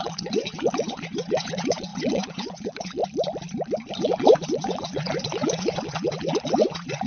Sound effects > Objects / House appliances
Bubbles in a Metal Tumbler
This is the sound of my partner blowing bubbles into a metal tumbler with a plastic straw. There are also slight breaths in to get more air for blowing more bubbles as well as a breath out at the end. This was recorded with an American D-20 Omnidirectional microphone.
cup, metal, boiling, bubbling, water